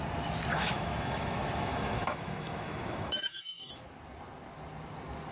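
Light clicks of a box-end wrench working on the carburetor's fuel solenoid. About three seconds in comes a loud, bright metallic ring lasting about half a second, the wrench being put down.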